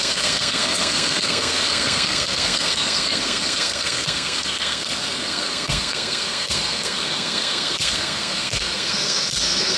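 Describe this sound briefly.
Rain pattering on a thatched roof and broad leaves, full of sharp drips.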